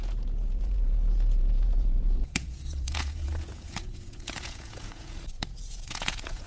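Hands squeezing soft, powdery gym chalk, with a deep rumble under it. Then blocks of gym chalk are snapped and crumbled by hand: a series of sharp cracks with soft crumbly crunching between them.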